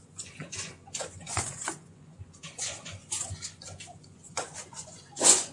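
Chinchillas shuffling in wood-shaving bedding and a metal dust-bath tray: irregular short rustles and scratches, the loudest one near the end.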